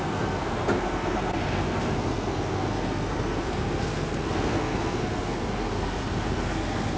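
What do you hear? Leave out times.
Steady rumble of engines and machinery around a container ship at the quayside, with a few faint knocks.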